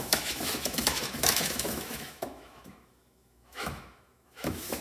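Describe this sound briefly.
Two dogs, an adult and a puppy, play-wrestling on a tile floor.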